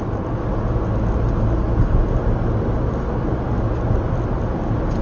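Steady road and engine noise heard inside a car's cabin while driving at highway speed.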